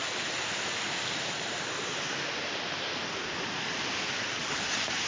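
Small forest waterfall with a steady rush of water splashing down over rocks, and one brief tap about four and a half seconds in.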